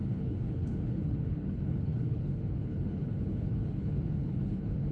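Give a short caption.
Steady cabin noise of a Boeing 737-700 in flight, heard from a seat over the wing: the low roar of its CFM56 turbofan engines and the airflow along the fuselage.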